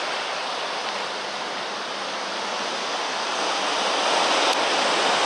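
Sea surf breaking and washing over a rocky boulder shore, a steady rushing that eases a little in the middle and swells again. A short click about four and a half seconds in.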